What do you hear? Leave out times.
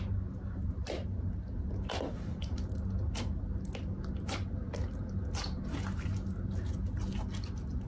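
Slime being squeezed, kneaded and stretched by hand, making irregular wet clicks and pops.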